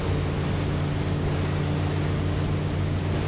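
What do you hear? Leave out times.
Motorboat engine running steadily at towing speed, a steady low drone, under the continuous rush of the wake and wind.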